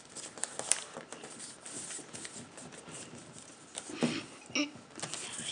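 A sheet of origami paper being handled and folded on a wooden table: soft rustling and crinkling with small clicks and taps, and one sharper click about a second in.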